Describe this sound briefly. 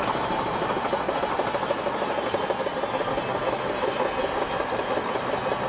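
Shantui crawler bulldozer running, its diesel engine giving a steady noise under a dense, rapid clatter of the steel tracks as the machine moves.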